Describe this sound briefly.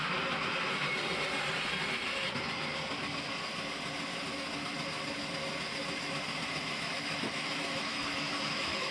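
Large band saw ripping a log lengthwise, the blade cutting through green wood with a steady, loud saw noise.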